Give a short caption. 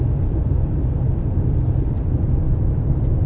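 Steady low rumble of a car's engine and tyres on asphalt, heard from inside the cabin while driving.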